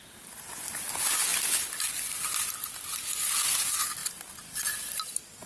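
Dry grass and dead leaves rustling and crackling close to the microphone, with a couple of sharp snaps near the end.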